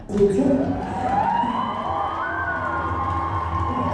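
A woman singing one long held note that rises and then glides slowly down, with a steady lower tone sustained beneath it.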